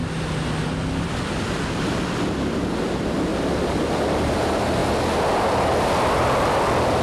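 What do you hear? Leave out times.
Car engine driven hard through an autocross cone course, rising and falling in pitch as it accelerates and slows between cones, under heavy wind and road noise on the camera's microphone.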